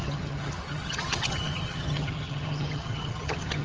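Light splashing and dripping of pond water as a long-tailed macaque paws at it by hand, with a few sharp little clicks (two about a second in, one near the end) over a low rumble.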